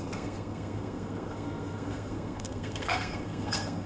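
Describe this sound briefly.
A man eating a filled bun, biting and chewing, over a steady low hum of room noise.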